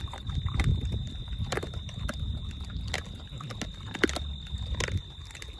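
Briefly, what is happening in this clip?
Peccaries chewing and crunching dried corn kernels.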